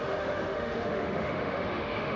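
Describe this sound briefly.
Airbus A319-100 jet engines at takeoff power on the takeoff roll: a steady loud rush of jet noise.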